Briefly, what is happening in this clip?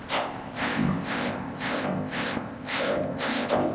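Channel letter bending machine working a stainless steel strip.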